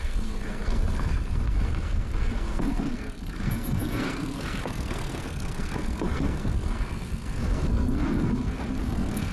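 Mountain bike riding downhill at speed: knobby tyres rumbling over dirt and then over wooden boardwalk planks, with the bike rattling and scattered sharp knocks from the planks. Wind buffets the microphone throughout.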